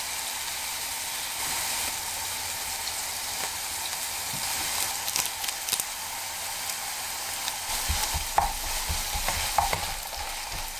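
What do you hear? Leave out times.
Ground pork frying in hot oil in a non-stick frying pan.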